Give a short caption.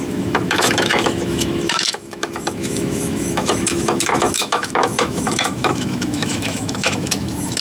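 A handheld circular saw finishes a cut through pallet wood and winds down.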